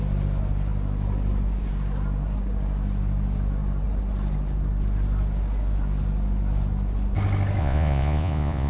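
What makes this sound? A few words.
boat engine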